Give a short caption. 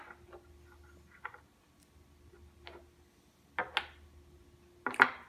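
Wooden puzzle blocks being picked up and set down on a wooden tabletop.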